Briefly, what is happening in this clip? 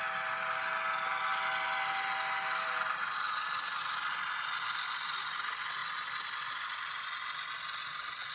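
HO scale model train rolling past close by, its metal wheels rattling and clattering on the track.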